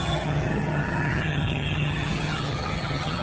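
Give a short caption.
A car driving through city traffic: a steady low rumble of engine and road noise.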